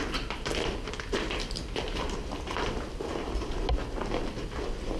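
Footsteps crunching and scuffing over gritty plaster debris on a floor, in an uneven walking rhythm. A single sharp knock about four seconds in is the loudest sound.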